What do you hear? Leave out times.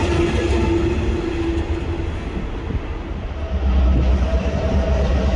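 A train passing close by.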